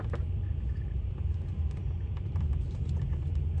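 Truck engine idling: a steady low rumble heard from inside the cab, with a few light clicks in the first half-second.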